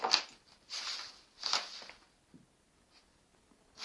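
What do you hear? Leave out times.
Kittens scampering and scratching about in a cardboard box: their paws and claws scrabble on the cardboard and rustle the cloth. The sound comes in several short bursts.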